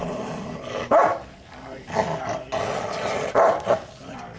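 Wolf hybrid dog vocalizing: several loud short barking calls about a second apart, with quieter vocal sounds between them.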